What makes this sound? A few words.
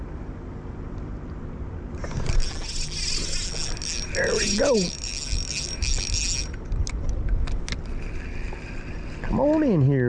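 fishing reel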